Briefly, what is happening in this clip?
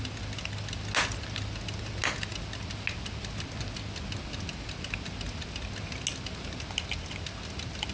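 Scattered sharp clicks and small metallic taps of silver pocket-watch cases being handled and opened.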